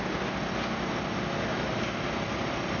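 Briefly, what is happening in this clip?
Hitachi ZAXIS 210LC tracked excavator running steadily, its diesel engine and hydraulics working the demolition attachment, with a few knocks from the attachment and debris.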